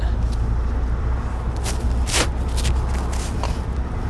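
Steady low engine and road rumble inside the cab of a manual Kia light truck, just shifted into fourth gear and driving along. A few brief sharp noises sound over it around the middle.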